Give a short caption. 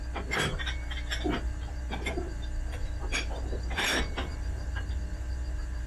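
Metal clinks and knocks of a steel stabilizer link and its pin being fitted by hand to a tractor's three-point hitch lift arm. There are a dozen or so sharp clinks.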